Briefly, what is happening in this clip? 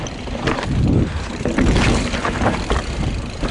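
Mountain bike riding fast down a loose, rocky trail: tyres crunching over stones and the bike rattling in many sharp clicks, over a steady rush of wind on the camera microphone.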